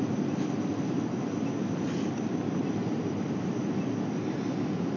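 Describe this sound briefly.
Steady low rush of a river flowing over rocks.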